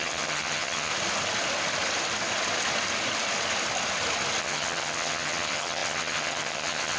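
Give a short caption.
Steady, even hiss of water, without breaks.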